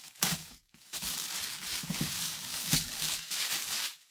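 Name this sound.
shrink wrap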